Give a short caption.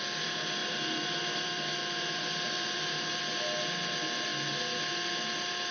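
CNC-converted Grizzly G0704 mill running its spindle steadily, an end mill cutting Delrin plate. A compressed-air nozzle blowing on the cut adds a strong steady hiss, and several steady whining tones sit underneath.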